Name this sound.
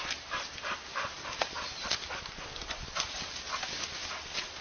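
dog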